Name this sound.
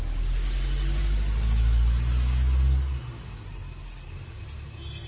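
rumble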